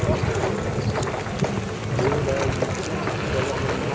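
Wind noise on the microphone of a small camera mounted low on a land yacht: a steady, low, rumbling buffeting.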